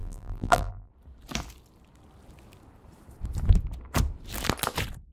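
Pink glitter slime being squished, folded and stretched by hand, with sticky pops and crackles. There are sharp pops about a second and one and a half seconds in, a quieter moment, then a busy run of pops and squelches through the last couple of seconds.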